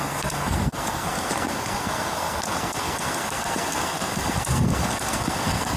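Hoofbeats of a cantering horse on sand arena footing, an irregular run of dull knocks, with a louder thump about four and a half seconds in.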